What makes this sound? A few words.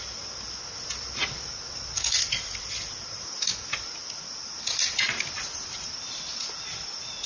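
whittling knife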